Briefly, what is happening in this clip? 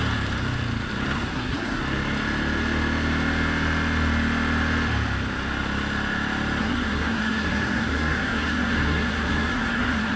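ATV (quad bike) engine running at speed over sand, heard from the quad that carries the camera.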